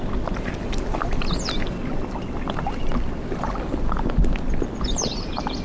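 Small waves lapping and splashing at the lake's edge, with light wind, and a bird chirping briefly twice, about one and a half seconds in and again near the end.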